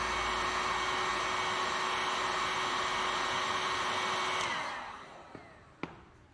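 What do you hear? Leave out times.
Ryobi heat gun blowing steadily, with a faint whine in its airflow noise.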